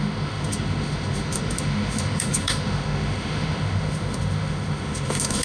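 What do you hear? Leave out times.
Transformer soldering gun humming steadily while held to a wire joint on an LED strip, with a handful of sharp light clicks and taps from handling the wires and gun.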